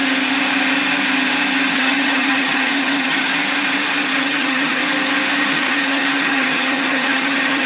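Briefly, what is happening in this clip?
Three household blenders (Arno Power Mix Plus, Philips Walita and Mondial Turbo Power) running at once, blending carrot chunks with acerola juice: a loud, steady motor whine with the churn of the blades.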